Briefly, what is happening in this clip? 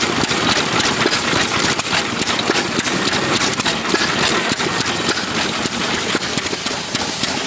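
Ruston Hornsby OK 5½ hp single-cylinder stationary engine running steadily, with a fast, even mechanical clatter.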